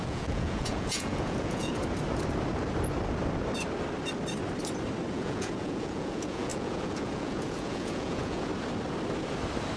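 Steady rushing of a fast river in the gorge below, with scattered light clicks and clinks.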